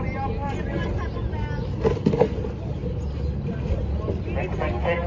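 Indistinct voices in the background, over a steady low rumble.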